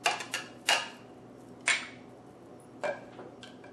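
A small dish tapped against a food processor's plastic bowl to empty out seasonings, then set down on a stone counter: a handful of sharp clicks and clinks at uneven intervals.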